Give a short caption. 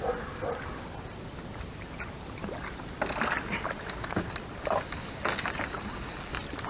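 A hooked small bream being drawn in through weed on a feeder rod.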